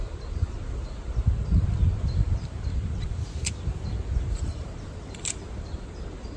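A spinning rod and reel being handled and worked: a low rumble of movement in the middle and two sharp clicks, a little under two seconds apart. Faint, evenly spaced high chirps sound in the background.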